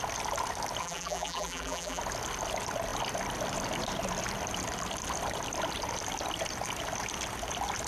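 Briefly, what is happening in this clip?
Garden fountain water trickling and splashing steadily over rocks.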